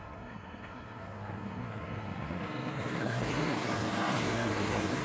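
Traffic: a motor vehicle passing close by, its tyre and engine noise building to its loudest about four seconds in and then fading, with a low engine hum near the end.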